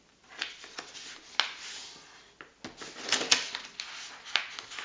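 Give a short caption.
A sheet of paper being handled and folded on a wooden tabletop: irregular bursts of rustling and sliding as the sheet is turned and its folds are pressed down, with short crisp creasing clicks between quiet gaps.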